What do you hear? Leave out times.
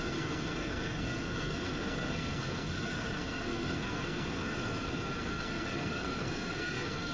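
Ore cars of a heavy-haul freight train rolling past steadily: a continuous rumble of steel wheels on rail, with a steady high ringing over it.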